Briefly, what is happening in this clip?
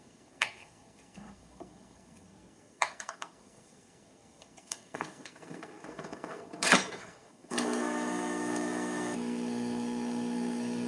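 Home iced-coffee making.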